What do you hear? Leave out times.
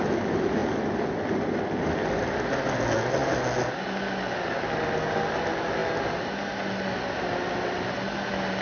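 Countertop blender running at high speed, chopping pineapple peels and ginger in water.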